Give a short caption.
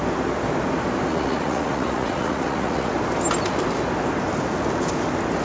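Steady, even rush of cabin noise aboard a Boeing 747-400, with a few faint clicks from handling the tray table.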